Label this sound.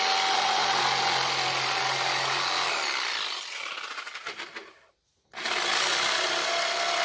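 jigsaw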